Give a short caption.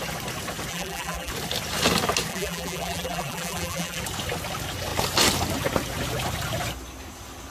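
Green bamboo cracking and snapping as a pole is split lengthwise and pried apart into strips: about ten sharp, irregular cracks.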